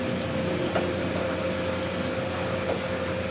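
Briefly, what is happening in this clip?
A steady machine hum with a constant whine runs throughout, with a few light clicks and scrapes of a wooden spoon lifting cooked macaroni from a non-stick wok into a glass dish.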